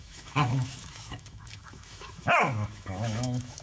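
A small dog gives one sharp bark that drops quickly in pitch, about two and a half seconds in.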